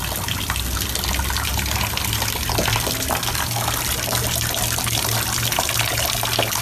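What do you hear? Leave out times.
Spring water running from a metal spout into a rocky pool: a steady trickle with many small splashes.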